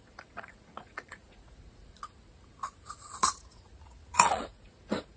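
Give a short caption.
Close-miked chewing of crisp meringue cookies: a steady run of small, dry crunches, with several louder bites scattered through.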